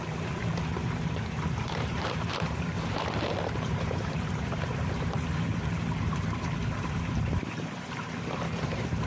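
Steady splashing and trickling of water spilling into a garden pond from its inflow. A few sharp, louder sounds come about one and a half to three and a half seconds in.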